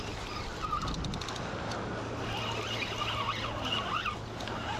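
Wind rushing over the microphone, with a steady low hum underneath and a few short wavering high tones in the second half.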